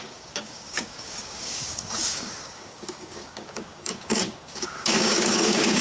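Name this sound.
scoring knife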